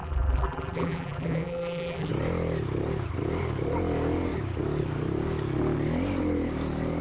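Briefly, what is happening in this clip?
Enduro dirt bike engine being ridden hard through a shallow rocky stream and onto a trail, its revs rising and falling again and again as the throttle is worked.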